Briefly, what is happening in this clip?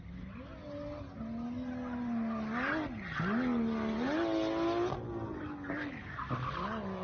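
A drift car's engine revving up and down over and over as the car slides sideways, with tyre screech.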